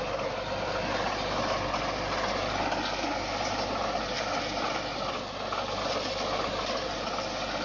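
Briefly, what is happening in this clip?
IMT 577 tractor's diesel engine running steadily while it drives a power harrow through the soil.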